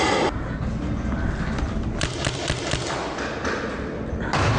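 Paintball markers firing a quick string of about five shots within about a second, sharp pops that come around two seconds in. Short rushes of noise come at the start and again near the end.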